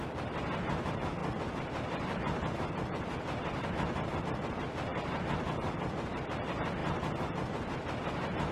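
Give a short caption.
Wooden toy train trucks rolling along wooden track: a steady rumble with many faint clicks.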